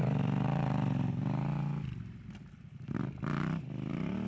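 Adventure motorcycle engine revving up and down as it is ridden through tight turns, easing off about two seconds in and picking up again about a second later.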